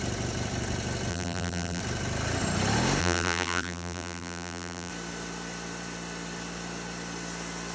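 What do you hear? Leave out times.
Wood-Mizer band sawmill's engine running just after starting, with a pulsing beat.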